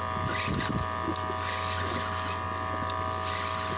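A steady, even hum, with a brief loud knock a little under a second in.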